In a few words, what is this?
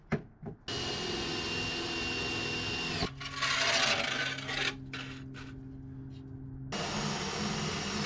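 power tool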